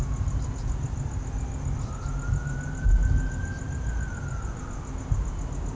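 Crickets chirping in a fast, even pulse over a low outdoor rumble. Through the middle a faint tone rises and falls once, like a distant siren.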